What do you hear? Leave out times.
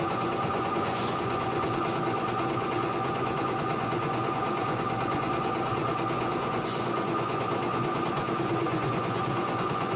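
CNY E900 embroidery machine stitching, a rapid steady needle clatter over its motor whine.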